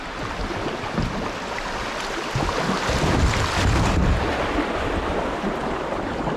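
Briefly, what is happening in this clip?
Kayak paddling on a river.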